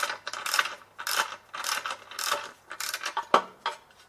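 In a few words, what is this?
ratchet wrench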